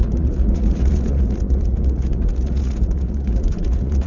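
Strong wind from a close tornado blasting the microphone: a loud, steady low rumble, with many small hits scattered through it.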